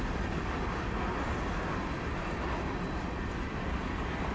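Covered hopper cars of a freight train rolling past close by: a steady rumble of wheels on rail.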